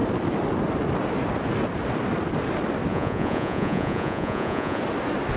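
Strong wind and airflow rushing over the onboard GoPro's microphone on an Easy Star II RC plane in flight: a steady, loud rushing noise.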